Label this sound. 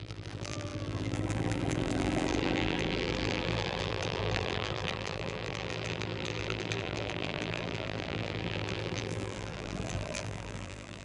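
golf cart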